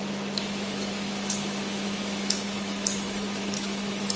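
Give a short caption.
Steady low electrical hum from a running kitchen appliance, with a few faint clicks and mouth sounds of someone eating rice by hand.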